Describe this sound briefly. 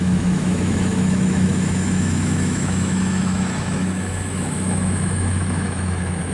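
East Midlands Trains Class 222 Meridian diesel multiple unit running along the platform, with a steady low diesel engine drone and rail noise.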